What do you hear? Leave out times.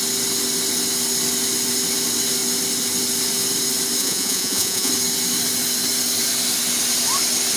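Electric grain auger running steadily with a constant motor hum and whine as wheat is fed into its hopper and carried up.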